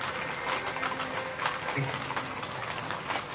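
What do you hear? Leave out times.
Many horses' hooves clattering on a paved street, an irregular, overlapping stream of clip-clops from a large group of riders passing.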